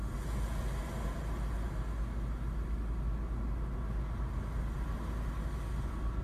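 Steady road noise inside a moving car's cabin: a low rumble of engine and tyres on the road, opening with a brief click.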